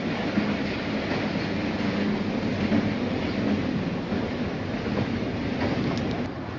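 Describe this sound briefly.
Steady rushing noise along a dirt creekside trail, a flowing stream or wind on the microphone.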